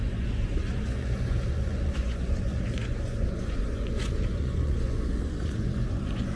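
Lawn mower engine running steadily, a low even drone, with a few faint clicks over it.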